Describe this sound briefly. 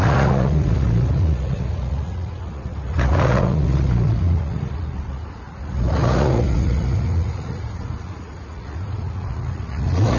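2020 GMC Sierra AT4's 6.2-liter V8 exhaust through a single-chamber V-tube muffler, with the factory resonators kept, giving a low rumble.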